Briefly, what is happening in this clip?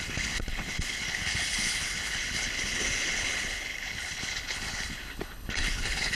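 Steady scraping hiss of a downhill ride on packed snow, heard close on a body-worn action camera with wind on the microphone.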